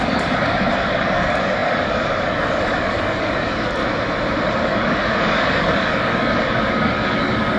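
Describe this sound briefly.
Boeing 777 freighter's twin jet engines running at taxi power, a steady jet rumble and rush.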